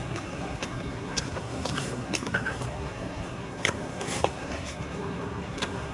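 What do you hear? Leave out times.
A person chewing and eating fish curry with rice by hand, with irregular wet mouth clicks and smacks.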